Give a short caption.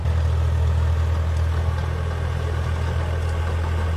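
Powertrac 445 DS Plus tractor's diesel engine running steadily under load while driving a rotary tiller through the soil.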